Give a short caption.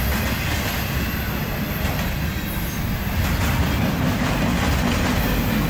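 Intermodal freight train rolling past: a steady rumble of steel wheels on the rails.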